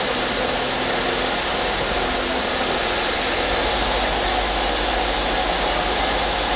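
Steady hiss of steam escaping from a British Railways Black 5 steam locomotive standing in steam, with a low rumble underneath.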